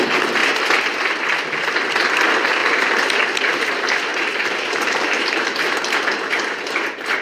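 Audience applauding, a dense, steady run of clapping that starts to tail off near the end.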